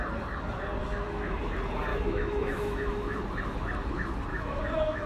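Emergency-vehicle siren on a fast yelp setting, rising and falling about four times a second, over low city traffic rumble.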